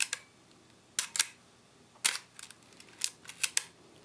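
Minolta XD7 shutter speed dial being turned by hand, clicking through its settings in several quick runs of sharp mechanical clicks.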